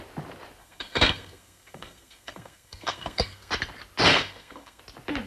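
Footsteps on a wooden floor as a man walks across the room, an irregular run of short knocks and thuds with two louder ones about a second in and near the end.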